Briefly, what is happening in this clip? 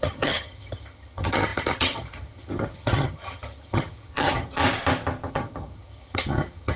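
Irregular clicks, taps and scraping of plastic and metal parts as hands work inside a Broan 655 bathroom heater, exhaust fan and light housing. The noises come in clusters with short pauses between them.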